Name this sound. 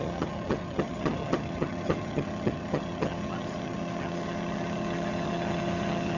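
knife chopping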